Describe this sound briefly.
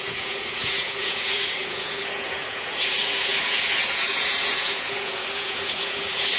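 A small hand tool rubbing over the surface of a carved wooden elephant figure.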